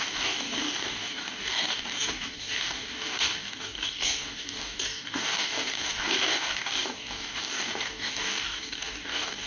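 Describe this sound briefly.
Clear plastic packaging crinkling and rustling as it is handled and unwrapped, with scattered sharp crackles.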